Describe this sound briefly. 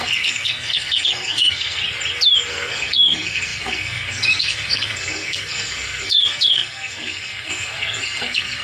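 Black-capped white-eye singing: runs of short, sharp, high chirps, each sweeping down in pitch, coming in quick bursts with pauses between.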